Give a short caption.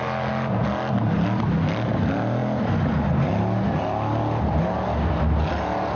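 Engine of a lifted off-road mud truck revving hard over a dirt course, its pitch rising and falling repeatedly with the throttle.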